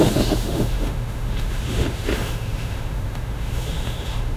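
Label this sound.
RC car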